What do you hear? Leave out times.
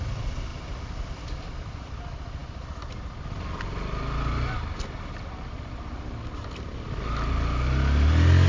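Motorcycle engine pulling along a street.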